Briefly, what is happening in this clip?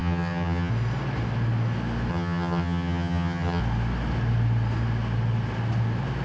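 CrossCountry Class 221 Super Voyager diesel-electric unit's underfloor diesel engines running with a loud, steady low drone as the train pulls slowly out past the platform.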